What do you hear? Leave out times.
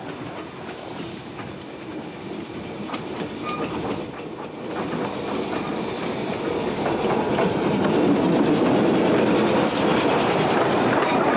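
Porter steam locomotive No. 58 running on narrow-gauge track, loud and close.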